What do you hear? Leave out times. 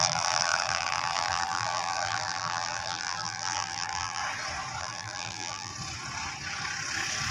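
Tegal Bahari passenger train rolling away on the rails, its steady wheel-on-rail noise and low rumble fading as it recedes.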